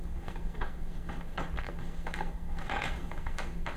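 Irregular light clicks and taps as the plastic pan tool of an Easy-Bake oven grips and knocks against the small baking pan holding freshly baked cakes, over a steady low hum.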